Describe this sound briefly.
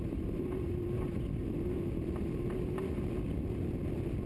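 Off-road race car's engine running hard at fairly steady revs, its pitch wavering slightly, under a heavy rumble of wind and rough dirt track on the hood-mounted camera.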